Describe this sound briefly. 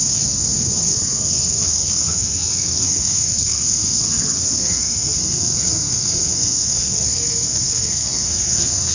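A steady, high-pitched chorus of insects buzzing without a break in tropical forest, with faint short calls now and then underneath.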